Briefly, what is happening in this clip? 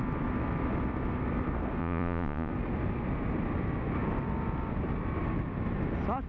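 Honda CB600F Hornet's inline-four engine with an Atalla 4x1 exhaust running steadily at highway speed, under heavy wind noise.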